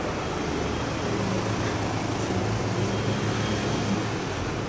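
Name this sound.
vehicle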